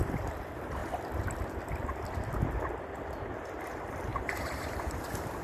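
Wind buffeting the microphone, strongest at the start, over water lapping and small splashes from mute swans feeding at the bank. Just before the end a swan rears up and beats its wings once.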